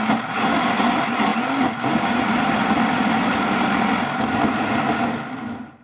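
SQ Professional blender's motor running steadily at speed, the blades churning a thick tomato, onion and pepper mix in the jar. Near the end it is switched off and the motor winds down.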